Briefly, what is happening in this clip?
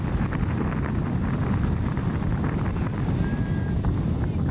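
Steady low rumble of road and wind noise from a car driving along a paved road.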